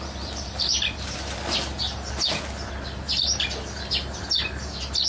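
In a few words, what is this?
bird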